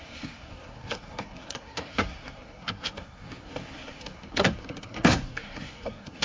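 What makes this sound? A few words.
cordless drill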